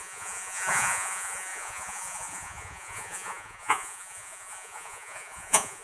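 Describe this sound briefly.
Chopped vegetables and sprouted methi sizzling in a pan while a metal ladle stirs and scrapes through them, with sharp clicks of the ladle against the pan.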